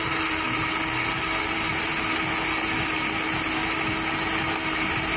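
Countertop blender running at a steady speed, its motor giving a steady whine as it blends iced coffee (instant coffee, water and ice).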